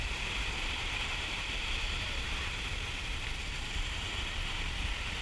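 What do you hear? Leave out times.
Steady outdoor beach noise: wind rumbling on the microphone over the hiss of small waves breaking on the shore.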